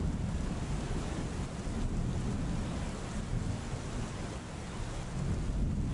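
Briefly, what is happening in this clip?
Thunderstorm: steady heavy rain.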